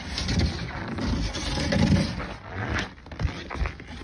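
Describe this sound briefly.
Footsteps on a snowy deck, with rustling, rumbling and scattered knocks from a hand-held phone's microphone.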